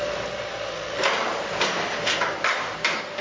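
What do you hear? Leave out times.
Building demolition: a heavy machine's engine runs steadily while debris clanks, knocks and crashes as the structure is torn down, the impacts coming in clusters, several in a row at times.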